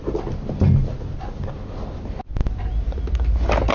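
Handling noises as sneakers are put on: a soft thump about a second in, then a brief dropout and louder low rustling and bumping.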